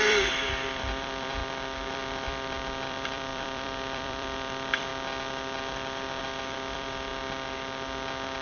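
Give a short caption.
A small engine running steadily at one constant pitch.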